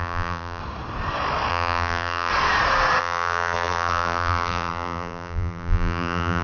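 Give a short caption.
Electric RC buggy with a 2200kv brushless motor running at speed.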